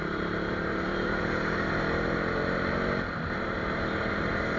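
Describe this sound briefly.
KTM Duke motorcycle's single-cylinder engine running on the move, its pitch rising as it pulls and dropping back at each gear change.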